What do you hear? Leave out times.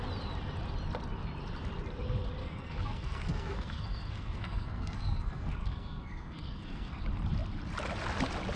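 A hooked blue catfish thrashing and splashing at the surface beside the boat, in two spells, one of them with a sharp knock. Under it runs a steady low rumble.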